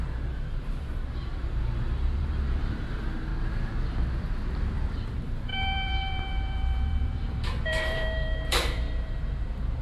yokohama, city office, entrance bell
At the entrance of the Yokohama, City Naka Ward Office. A kind of door bell sounding as people enter or leave the building.
international city scapes - social ambiences and topographic field recordings